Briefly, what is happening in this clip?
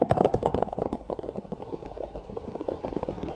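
Hoofbeats of several horses galloping over grassy ground, a rapid dense clatter.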